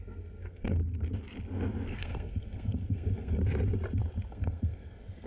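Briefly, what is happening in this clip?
Underwater ambience, a low steady rumble with faint scattered clicks.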